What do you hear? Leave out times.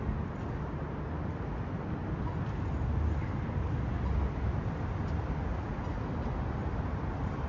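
Steady low rumble and hiss of city background noise.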